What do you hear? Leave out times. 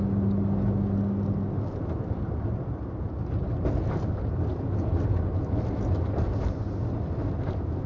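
Vehicle engine pulling up a steep mountain road.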